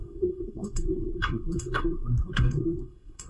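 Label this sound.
computer mouse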